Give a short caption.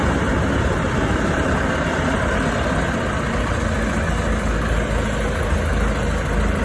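Tín Phát TP930 wheel loader's diesel engine running steadily.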